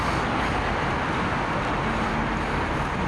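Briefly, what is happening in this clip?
Steady street traffic and vehicle engine noise.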